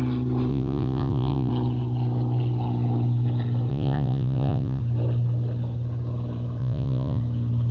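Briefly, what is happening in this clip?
Spitfire's V12 piston aero engine droning in flight.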